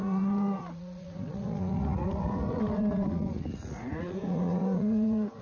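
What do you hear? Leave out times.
A herd of cattle, cows with calves, mooing: many long calls overlapping and following one after another.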